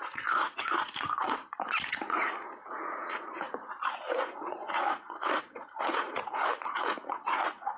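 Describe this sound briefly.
Close-miked biting and chewing of a block of reshaped ice coated in matcha powder: a dense, continuous run of sharp crunches and crackles as the ice breaks between the teeth.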